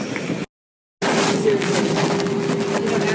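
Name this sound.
airplane cabin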